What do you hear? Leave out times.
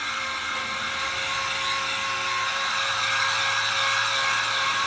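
Pneumatic random orbital sander working the machined metal of tiltrotator parts.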